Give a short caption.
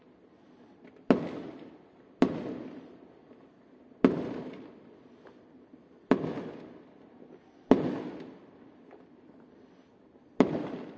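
Aerial fireworks going off one after another.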